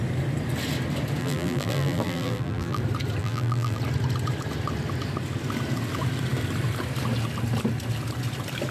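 Water pouring from a plastic bottle into a steel drum of curd mixture for salty lassi, trickling and splashing into the liquid. A steady low engine-like hum runs under it and is the loudest part.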